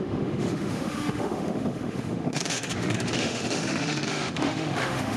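Four-stroke dirt bike engine being ridden on a motocross track, its revs rising and falling with the throttle.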